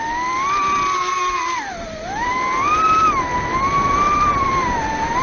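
Leader 120 mini quadcopter's brushless motors whining as they spin Gemfan 2540 props on a 3S battery. The pitch rises and falls with the throttle and dips sharply twice, near the start and about one and a half seconds in, over a steady hiss of rushing air.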